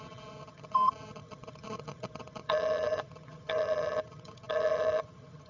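Telephone busy signal: a short beep about half a second in, then four half-second tone pulses about once a second. The number dialled is not getting through.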